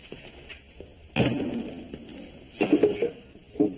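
A single sharp wooden thump about a third of the way in, a school desk-chair knocked as a boy drops into his seat. Near the end come a few short, low mumbled vocal sounds.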